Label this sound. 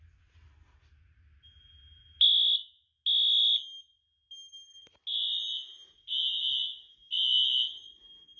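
fire alarm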